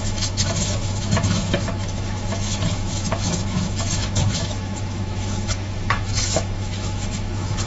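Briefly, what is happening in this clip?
Boiled eggs being grated on a stainless steel box grater into a plastic bowl: faint, irregular scraping strokes.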